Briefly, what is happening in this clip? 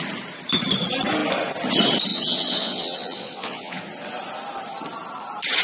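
Basketball game on a gym court: the ball bouncing and striking in irregular knocks, sneakers squeaking, and players' voices calling out.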